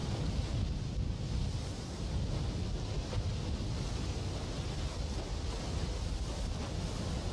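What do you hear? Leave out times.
Steady rush of sea surf and wind at the shoreline, with wind rumbling on the microphone.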